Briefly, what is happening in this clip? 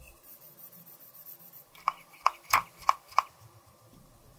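Irregular small clicks, taps and scrapes of makeup tools, glass and plastic lipstick containers being handled.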